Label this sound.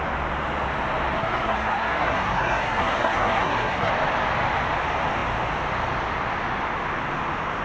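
jet airliner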